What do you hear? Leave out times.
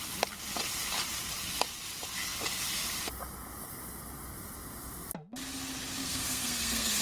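Chopped chillies and tomatoes sizzling as they are stir-fried in a blackened steel wok over a wood fire. A metal spatula scrapes the pan and clicks against it now and then.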